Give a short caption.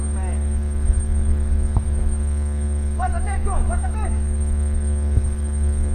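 Steady low hum with a thin high whine from the recording itself, over faint, scattered distant shouts and calls from football players.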